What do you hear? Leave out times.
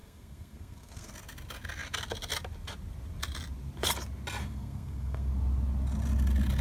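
Large scissors snipping into cardstock along score lines: a series of short cuts with sharp clicks and papery scraping as the card is handled.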